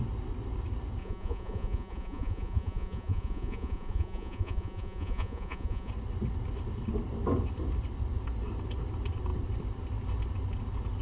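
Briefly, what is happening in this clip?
Cat eating from a metal bowl.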